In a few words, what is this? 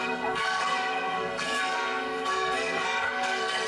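church bell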